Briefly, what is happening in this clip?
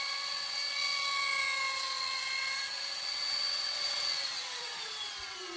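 Compact handheld router running at full speed with a steady high whine, the bit scraping and biting unevenly into the wood as it cuts a pocket for a bowtie inlay.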